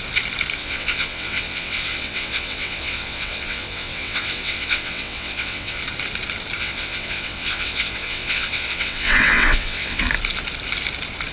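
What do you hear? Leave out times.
Underwater sound picked up by a GoPro in its waterproof housing, hanging below a fishing float: a faint steady hiss with fine crackling ticks.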